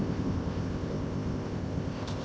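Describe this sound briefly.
Steady low rumble with a hum, unbroken, like a machine running.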